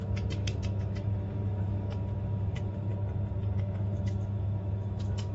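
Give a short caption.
Light, quick metallic ticking of a mesh tea-ball infuser being shaken and tapped to sift flour over bread dough.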